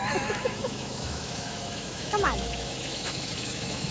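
Brief laughter, then a steady wash of lake water and wind around the fishing boat, with a short rising chirp near the middle.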